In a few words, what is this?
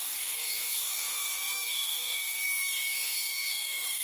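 circular saw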